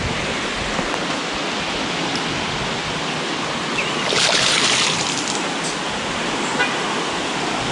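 Steady rush of water flowing below a dam, with a brief louder burst of noise about halfway through.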